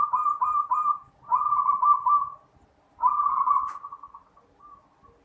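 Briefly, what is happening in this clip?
Zebra dove (perkutut) cooing: three phrases of quick, rolling coo notes.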